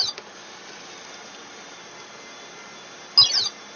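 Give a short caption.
Tajima embroidery machine control panel chirping as its keys are pressed.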